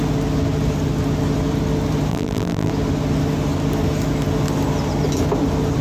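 A steady low mechanical hum with a few fixed tones in it, with faint clicks about four and a half seconds in.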